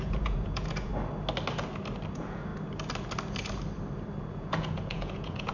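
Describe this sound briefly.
Typing on a computer keyboard: irregular runs of key clicks with short pauses between them, over a faint steady low hum.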